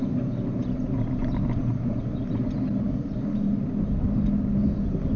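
Bicycle in motion: steady wind and road noise on the microphone, with a low, even hum.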